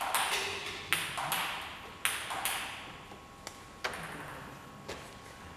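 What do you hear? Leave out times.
Table tennis rally.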